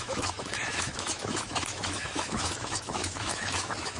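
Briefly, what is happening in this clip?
Burro hooves clip-clopping steadily on a paved road, heard up close from the pack saddle the camera rides on, with a continuous run of small knocks and clatter.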